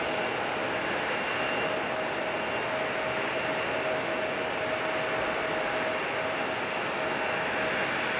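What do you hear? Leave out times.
Embraer E170 regional jet taxiing, its two GE CF34 turbofan engines at taxi power: a steady rush with a held whine over it and no change in pitch.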